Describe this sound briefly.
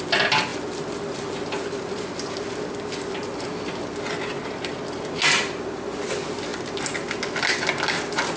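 A knife cutting down through a sponge cake in a few short scraping strokes.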